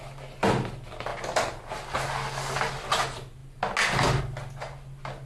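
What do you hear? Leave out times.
Cardboard product box being opened and its packaging handled: a handful of sharp knocks and taps with rustling in between, over a faint steady low hum.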